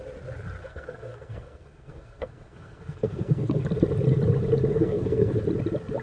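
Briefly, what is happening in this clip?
Scuba diver's exhaled air bubbling out of the regulator underwater.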